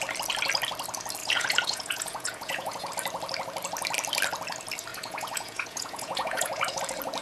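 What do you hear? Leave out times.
Water trickling and bubbling steadily, with many small drips and splashes.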